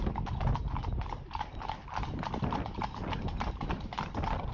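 Hooves of several ponies clip-clopping on a tarmac road, a quick, uneven run of overlapping clops.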